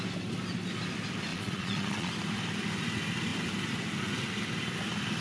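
Steady low hum of an engine running, with a faint high hiss over it.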